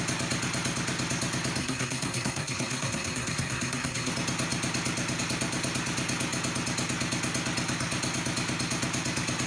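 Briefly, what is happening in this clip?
A small sawmill's engine running steadily with an even, fast pulse.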